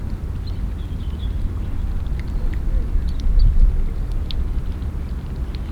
Small fishing port, Small fishing village, dog, bird, Binaural recordings, Sony PCM D100+ Soundman OKM II